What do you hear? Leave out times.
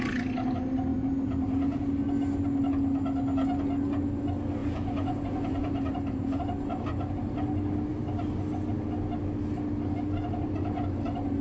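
Concrete mixer truck driving along the road: a steady engine drone with a constant humming tone that barely changes.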